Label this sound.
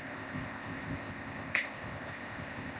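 rocker switch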